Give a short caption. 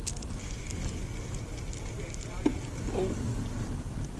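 Outdoor ambience on a crowded fishing pier: a steady low rumble with indistinct chatter of other anglers and scattered short clicks.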